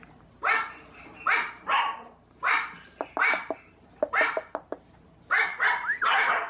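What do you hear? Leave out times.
A 53-day-old cream puppy barking.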